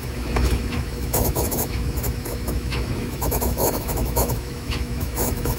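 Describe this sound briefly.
Faber-Castell Pitt Graphite Matte HB pencil drawing on gray sketchbook paper: faint scratching of the graphite tip in short, irregular strokes.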